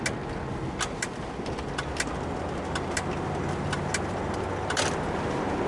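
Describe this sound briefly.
Steady engine and tyre noise inside the cabin of a moving car.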